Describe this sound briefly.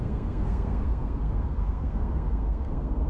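Steady in-cabin engine and road rumble of a 1985 Volvo 240 estate with a 2.3-litre four-cylinder, cruising on a highway.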